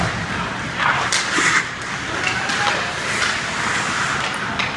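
Ice hockey play on the rink: skate blades scraping the ice and sticks clattering, with a couple of sharp scrapes about one and a half seconds in.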